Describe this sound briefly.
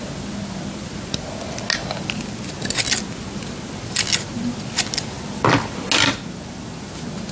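Scissors snipping and clicking as they cut the string off a small fishing hook, in scattered short snips.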